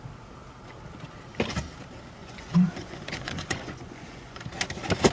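Wheels of a slow-moving track-maintenance train clacking over rail joints: irregular clicks and knocks in clusters, over a faint steady hum.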